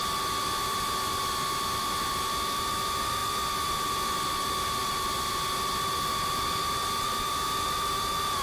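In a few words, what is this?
drone motors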